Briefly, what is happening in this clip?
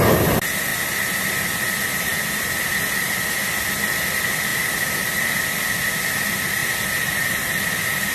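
F-16 fighter's jet engine running on the ground: a steady high whine over a broad hiss.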